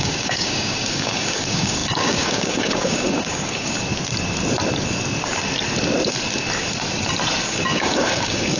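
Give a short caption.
Hot cooking oil sizzling steadily, with scattered small crackles and pops.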